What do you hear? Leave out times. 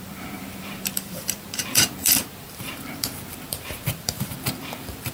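Small steel parts of a miquelet flintlock and a little wing-nut mainspring vise being handled.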